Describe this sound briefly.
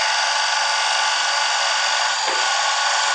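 Electric motor and gearing of a 1:14-scale RC truck running with a steady whine.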